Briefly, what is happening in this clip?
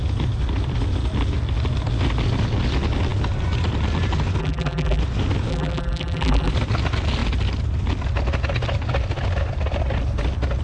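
Footsteps of someone walking, over a steady low rumble.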